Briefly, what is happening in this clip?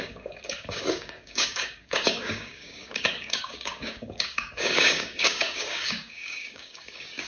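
Close-miked wet chewing, smacking and sucking as meat is gnawed off a sauced sheep's head bone. The clicks and slurps are irregular.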